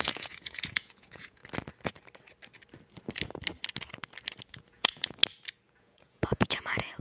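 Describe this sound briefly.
Fidget toys, among them a silicone pop-it, worked close to a microphone: a quick, uneven run of clicks, taps and pops.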